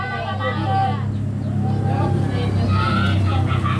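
A motor vehicle engine running steadily with a low, even hum, with people's voices over it.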